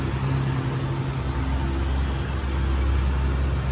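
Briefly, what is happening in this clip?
Bus engine running with a steady low hum and road noise, heard from inside the moving bus's cabin.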